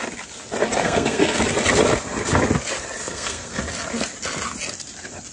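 Oxen pulling a wooden plough through loose soil: rustling and scraping of earth and hooves, with a brief call about two and a half seconds in, dying away to faint scuffs after about five seconds.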